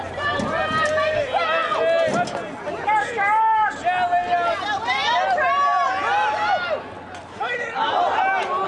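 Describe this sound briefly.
People's voices talking and calling out, fairly high-pitched and with hardly a pause; the words are not made out.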